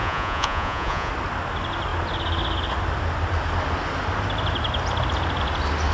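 Fiat Doblo 1.9 JTD Multijet four-cylinder diesel idling, a low steady rumble that grows a little stronger near the end. Short bursts of bird chirping come and go above it.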